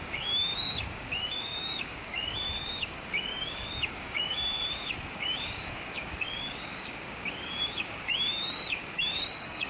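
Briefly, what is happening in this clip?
Bald eagle nestling's food-begging calls.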